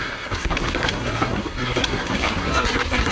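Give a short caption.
Mountain bike descending a rough, dusty trail at speed: tyres rolling over dirt and rocks with constant knocks and rattles from the bike over bumps, mixed with wind noise on the GoPro microphone.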